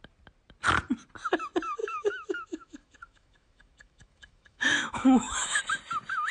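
A person laughing in two bouts of short pulses, the first starting just after a sharp knock about half a second in, the second louder and higher-pitched from about four and a half seconds in. Faint quick ticking comes before the first bout.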